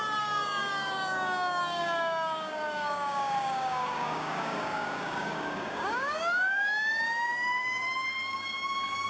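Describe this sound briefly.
Several fire truck sirens sounding at once, including mechanical sirens slowly winding down in long falling wails.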